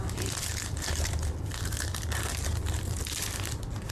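Foil wrapper of a 2023 Bowman Chrome Hobby baseball card pack crinkling in the hands as it is handled and opened: an irregular run of small crackles.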